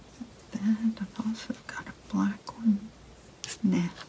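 A woman's quiet, half-whispered muttering in short broken phrases, with a light click near the end.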